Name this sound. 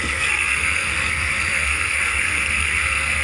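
wind noise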